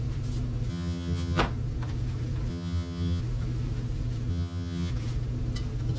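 Cookware at a stove: one sharp clack of a pot or utensil a little under two seconds in, then a few faint clinks, over a steady low hum.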